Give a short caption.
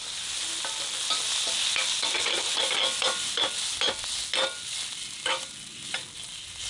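Food sizzling in a hot pan while being stirred, with frequent clicks and clatters of a utensil against the pan.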